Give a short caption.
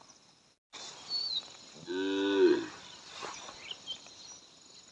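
Cattle mooing.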